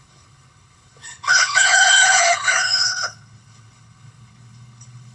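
A rooster crowing once: a single loud crow of about two seconds, starting about a second in, its last part quieter before it cuts off.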